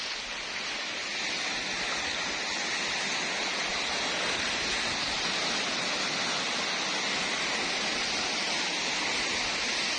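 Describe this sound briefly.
Sea surf breaking and washing around a rocky outcrop: a loud, steady rush of waves.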